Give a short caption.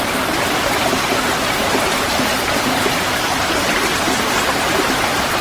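Steady rush of a flowing stream over rocks.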